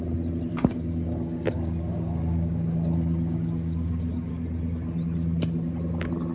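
Steady drone of a PZL W-3 Sokol helicopter, a hum made of several even low tones, with faint high chirping over it.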